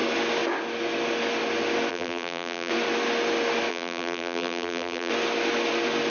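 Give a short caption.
Standing hooded hair dryer's blower running with a steady hum and hiss.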